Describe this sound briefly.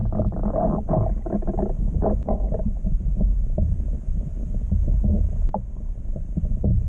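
Muffled underwater sound in a swimming pool, picked up by a submerged camera: a low rumble of moving water with scattered knocks and clicks.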